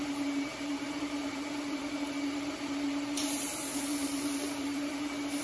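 Steady machine hum with one low, unchanging tone, with a higher hiss joining about three seconds in.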